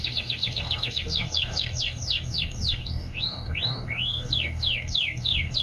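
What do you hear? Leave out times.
Domestic canary singing.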